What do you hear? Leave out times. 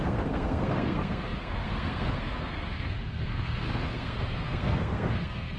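Wind buffeting the microphone of a moving motorcycle, with the bike's engine and road noise underneath.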